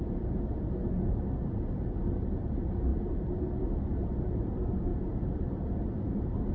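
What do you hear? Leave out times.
Steady low road and tyre rumble of a car cruising at motorway speed, heard from inside the car.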